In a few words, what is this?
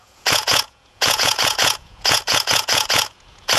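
airsoft gun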